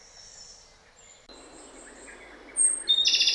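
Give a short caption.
Japanese robin singing.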